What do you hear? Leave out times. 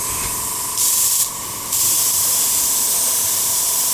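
Airbrush spraying paint: a steady hiss of air and paint.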